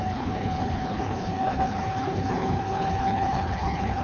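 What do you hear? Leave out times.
Circumvesuviana commuter train running, heard from inside the carriage: a steady rumble with a whine that slowly rises in pitch.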